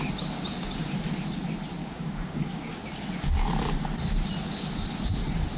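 A songbird singing a short phrase of about five quick, high, down-slurred notes, twice, the second time about four seconds in, over faint outdoor quiet. A single dull low thump sounds about three and a half seconds in.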